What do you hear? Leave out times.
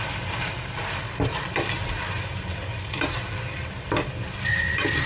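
Rice noodles and vegetables sizzling in a stainless steel pan while being tossed with a wooden spatula and a fork.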